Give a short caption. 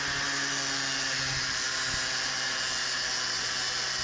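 Milwaukee Fuel cordless angle grinder with a cut-off wheel running steadily at full speed, a loud, even motor whine. It is being used to cut a part off.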